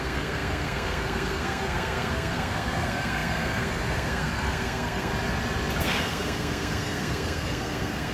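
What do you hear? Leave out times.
Liebert computer-room air-conditioning unit running: a steady rush of air from its blower with a hum underneath, and a few short clicks.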